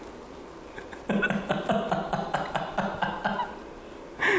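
A man laughing: a rapid, even run of short pitched 'ha' pulses lasting a couple of seconds, then a louder breathy cry falling in pitch near the end.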